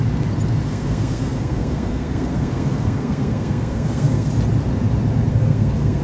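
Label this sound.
car interior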